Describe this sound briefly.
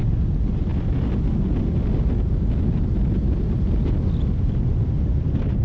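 Motorcycle engine running at a steady cruise, half buried under wind rushing over the microphone.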